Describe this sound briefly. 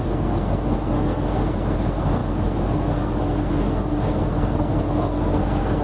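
Steady loud drone of a container ship's machinery while under way, heard inside a steel cargo hold: a low rumble with a constant hum running through it.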